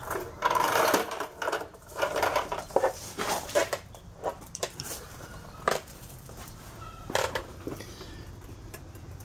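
Irregular scuffing, rustling and a few sharp knocks as a person gets down on a concrete floor and slides under a car, with the camera handled along the way; it settles quieter near the end.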